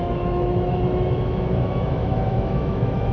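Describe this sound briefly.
Bombardier Z50000 electric multiple unit running at about 110 km/h, heard from the driver's cab.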